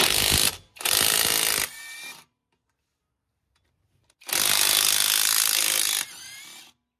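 Xtra Power XPT-485 cordless impact wrench hammering on a car's wheel lug nuts to break them loose: two bursts back to back at the start, then a third about four and a half seconds in. Each burst ends in a short, quieter whir.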